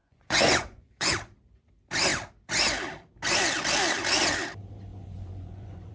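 Electric hand mixer beating butter and sugar in a bowl, switched on in about five short whirring bursts over four seconds, the last one longest. After that only a faint steady low hum remains.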